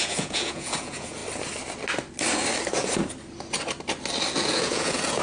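Pocket knife blade slitting the packing tape and cardboard of a shipping box, with scraping, tearing and crinkling in several short strokes.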